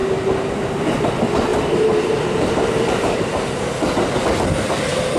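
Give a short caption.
Kintetsu 2430-series electric train pulling out, its traction motors whining in a slowly rising pitch as it gathers speed, with wheels clattering over rail joints.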